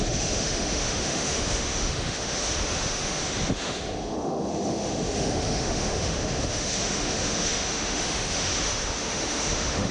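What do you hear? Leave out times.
Whitewater rapids rushing around a kayak, heard from the boat itself with wind buffeting the microphone.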